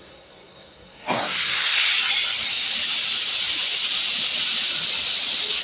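Steam locomotive venting steam from its cylinder drain cocks at the front: a loud, steady hiss that starts suddenly about a second in and cuts off shortly before the end.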